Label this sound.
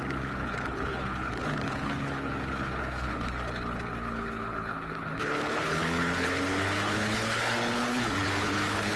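motorcycle engine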